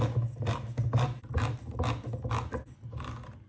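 Hand-held crank can opener turned around the rim of a tin can, its cutting wheel clicking as it cuts the lid, about two to three clicks a second.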